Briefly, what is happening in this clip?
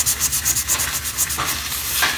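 A wad of paper scrubbed fast back and forth over a wooden tabletop, working a gritty toothpaste-and-baking-soda paste into permanent-marker scribbles to rub them off: a faint, quick, repeated rubbing.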